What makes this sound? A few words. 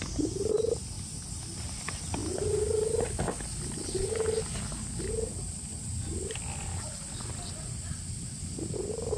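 cat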